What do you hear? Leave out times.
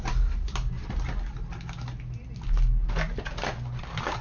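Trading cards and packs being handled and flipped through, making a scattered run of quick clicks and taps over a steady low hum.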